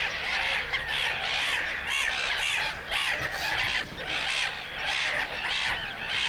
Smogulec, Zamczysko - bird island
hundreds of birds live on the artificial water reservoirs build for farming fish. On the reservoir in front of me was a little island, covered with shouting birds. After a few minutes a few of them flew towards me and started circling over me. A housing estate to the left, a car leaving, man working his grinder. (roland r-07)
wielkopolskie, RP, 9 June 2019, 09:16